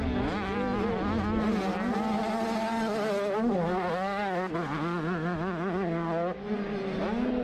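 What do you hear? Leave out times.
Several motocross bikes racing on a dirt track, their engines overlapping and revving up and down constantly as the riders work the throttle through the course.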